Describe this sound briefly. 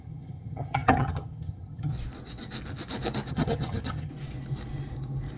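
Kitchen knife sawing and scraping through a catfish on a wooden cutting board.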